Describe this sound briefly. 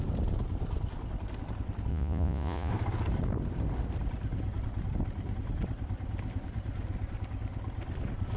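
Royal Enfield motorcycle engine running at low speed while riding down a rocky dirt track, with many short knocks and rattles as the bike goes over stones.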